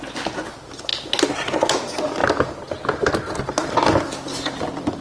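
Irregular light clicks and plastic knocks as a turn-signal lamp housing is handled and pressed into the mounting clips on the back of a Tesla Model 3's plastic front bumper cover.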